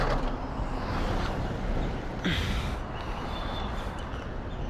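Steady rumble of passing road traffic, with a brief louder swell about two and a half seconds in.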